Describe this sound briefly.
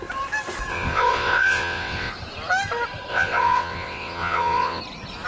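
Geese honking.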